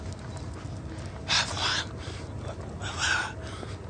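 Hushed, breathy sounds from a person, two bursts about a second and a half apart, over a steady low rumble of wind or handling on the phone's microphone.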